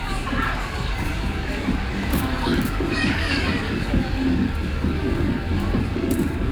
碧湖公園, Neihu District - The park at night
Many women are doing sports
Binaural recordings
19 March 2014, 20:20